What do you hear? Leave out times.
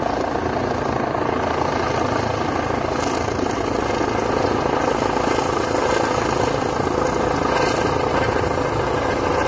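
Air ambulance helicopter descending to land.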